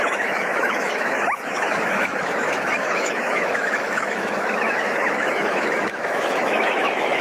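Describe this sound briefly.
Steady hubbub of a large crowd of people talking and calling out as they walk, many voices blended together.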